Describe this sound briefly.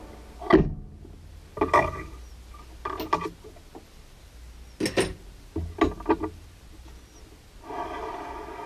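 Clanks and clicks of metal lathe tooling being handled while a drill chuck with a twist drill is fitted into the tailstock.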